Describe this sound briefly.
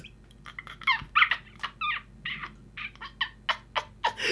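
A person laughing.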